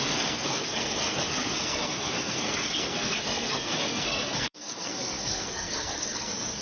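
Heavy rain pouring onto a swimming pool's water and its surrounds: a dense, steady hiss. It drops out for an instant about four and a half seconds in, then carries on brighter and more hissing.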